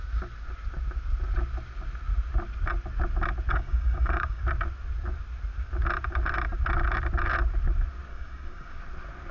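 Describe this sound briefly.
Wind buffeting the microphone of a camera moving downhill with a skier.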